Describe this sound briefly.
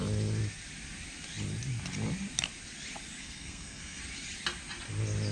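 Tsushima leopard cat growling: five low, drawn-out growls.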